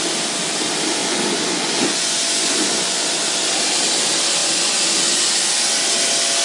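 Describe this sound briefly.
Pressure washer spraying: a steady, even hiss of the high-pressure water jet from the wand, with a faint steady hum from the machine underneath.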